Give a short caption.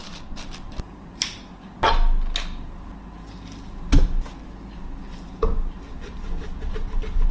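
Metal knocks, scrapes and clanks from a stainless steel vertical sausage stuffer being packed with sausage meat and cranked.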